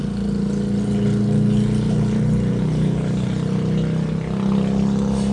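A steady low hum of a running motor or engine.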